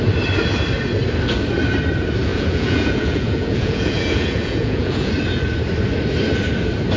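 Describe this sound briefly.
Double-stack intermodal well cars of a freight train rolling through a grade crossing, wheels clacking over the rails, while the crossing bell rings in a steady rhythm.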